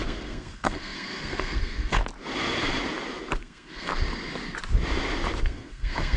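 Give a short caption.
A hiker breathing hard.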